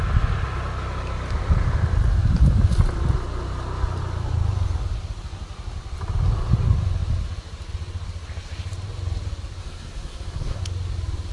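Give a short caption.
Wind buffeting the microphone: a low rumble that swells and eases in gusts.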